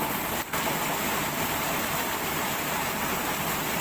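Steady rushing of a shallow rocky stream cascading over stones, with a brief dip in level just under a second in.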